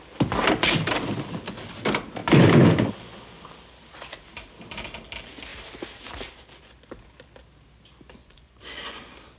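A few footsteps, then a door closing with a thud a little under two and a half seconds in, followed by faint rustling of a sheet of paper being unfolded.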